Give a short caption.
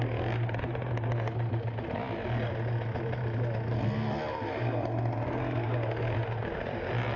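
Dirt bike engine revving up and dropping back again and again as the rider lifts the front wheel into wheelies.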